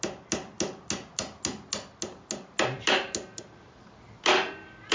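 A mallet tapping a bar set against the old urethane handlebar riser bushing in the motorcycle's triple tree, driving the bushing out. About a dozen quick light taps come at roughly three a second, then two heavier blows near the end.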